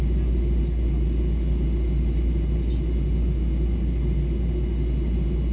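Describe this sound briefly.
Jet airliner cabin noise in cruise: a steady, loud rumble of engine and airflow.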